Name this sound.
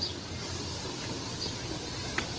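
flowing water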